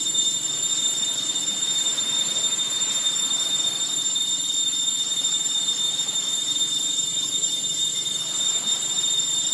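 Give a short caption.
Steady high-pitched insect chorus, an unbroken shrill tone over a fine pulsing buzz.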